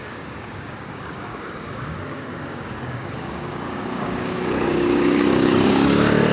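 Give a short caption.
Street traffic, with a motor vehicle passing close by.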